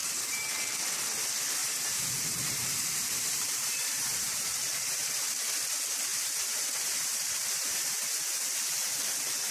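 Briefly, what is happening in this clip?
Heavy rain pouring down in a severe thunderstorm, a loud, steady hiss.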